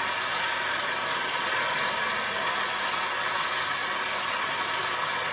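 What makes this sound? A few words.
Stirling engine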